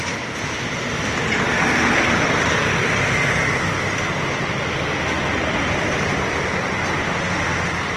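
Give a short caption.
Heavily loaded diesel trucks labouring up a steep climb, one after another, their engines swelling as each passes.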